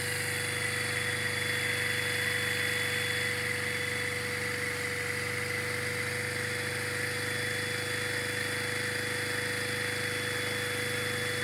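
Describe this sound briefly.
Lego inline-two vacuum engine running steadily on suction as it drives a tractor with a very low gear ratio under a heavy pulling load. It gives a constant whine with a steady hum beneath it and a rattle of plastic parts.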